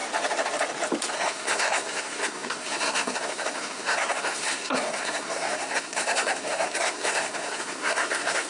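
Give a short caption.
Montblanc 344 fountain pen's fine nib moving quickly across paper in cursive writing, a faint, uneven rasp. A few sharp ticks stand out along the way.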